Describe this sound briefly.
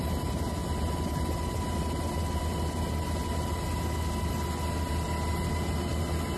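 US Coast Guard helicopter hovering, heard from inside the cabin at the open door: steady loud rotor and engine noise with a constant high whine.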